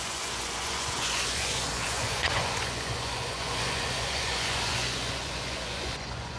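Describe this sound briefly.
Onion-and-spice masala sizzling steadily in hot oil in a pot after a little water has gone in to bhuno it, stirred with a silicone spatula.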